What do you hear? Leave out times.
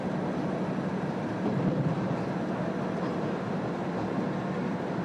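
KiHa 350 diesel railcar running under power as it pulls away from a station: a steady engine and rail rumble, slowly getting louder.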